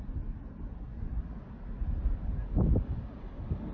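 Wind buffeting the microphone outdoors: an uneven low rumble throughout, with one brief, louder sound nearly three seconds in.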